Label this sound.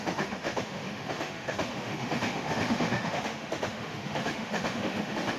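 passenger train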